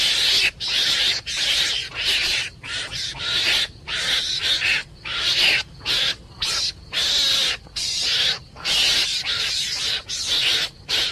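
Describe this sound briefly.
Mongoose calling.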